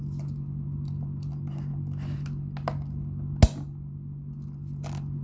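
Cardboard box being handled and its top flap worked open: faint scrapes and taps, a small click about two and a half seconds in and one sharp snap a little under three and a half seconds in, over a low steady hum.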